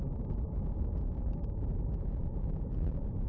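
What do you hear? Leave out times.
Wind rumbling on a bike-mounted camera's microphone at riding speed, with many small crackles.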